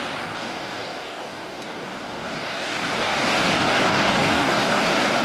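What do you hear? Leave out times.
Ocean surf breaking on the shore.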